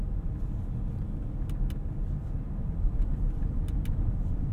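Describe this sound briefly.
Twin-turbocharged 6.0-litre W12 of a 2023 Bentley Flying Spur Speed at cruise: a steady low drone of engine and road.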